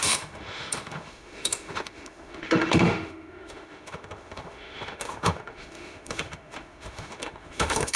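Scattered metallic clicks and clinks of a socket wrench and hand tools being handled, with a louder knock about three seconds in and a cluster of clinks near the end.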